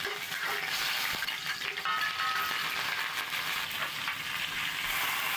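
Chopped garlic and sliced red onion sizzling in hot oil in a pan: a steady, loud frying hiss.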